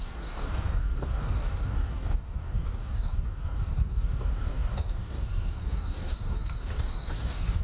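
Wind buffeting the microphone with a heavy low rumble, over which seabirds give many short, high, squeaky calls, coming thicker in the second half.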